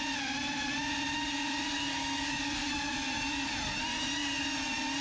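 FPV quadcopter's brushless motors and propellers whining in steady flight, heard close up from the onboard GoPro; the pitch wavers slightly and dips briefly about four seconds in.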